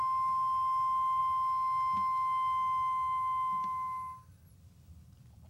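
A flute holding one long, steady, nearly pure high note, which ends about four and a half seconds in. A few faint soft clicks follow.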